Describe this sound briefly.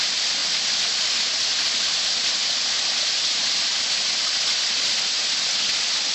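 Waterfall pouring down a rock face: a loud, steady rushing hiss of falling and splashing water that grows a little louder as it goes on.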